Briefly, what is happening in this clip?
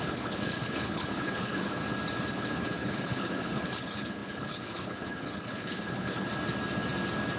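Tractor engine running steadily, driving a round baler through the PTO with a full bale turning in the chamber while twine is wrapped on; a steady high whine runs over the machine noise.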